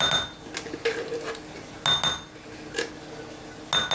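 Spatula scooping mayonnaise from a jar and knocking on the rim of a glass bowl: four clusters of clinks about a second or two apart, each leaving a short glassy ring.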